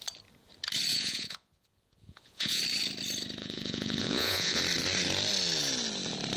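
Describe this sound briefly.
Two-stroke hedge cutter engine being restarted after cutting out, its carburettor mixture screw just turned back down half a turn.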